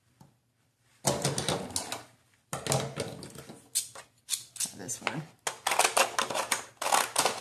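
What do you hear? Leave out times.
Decorative-edge craft scissors snipping through paper in quick runs of short cuts.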